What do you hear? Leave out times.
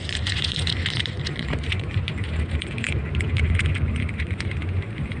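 Mother cat purring while her kittens nurse: a low, steady rumble.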